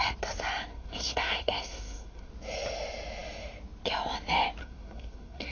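A woman whispering close to the microphone in short breathy phrases, with one longer held breathy sound about halfway through.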